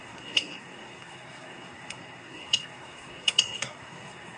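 Metal cutlery clinking against a ceramic plate: a few sharp, briefly ringing clinks, one about half a second in, one near the middle, then a quick run of three.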